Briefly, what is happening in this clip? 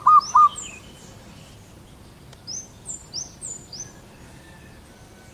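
Zebra doves cooing.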